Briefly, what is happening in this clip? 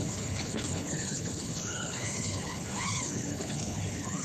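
Outdoor animal calls: a string of short, arched chirping calls.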